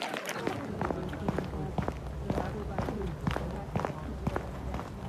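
Footsteps on an asphalt road, about two a second, from someone walking with the camera.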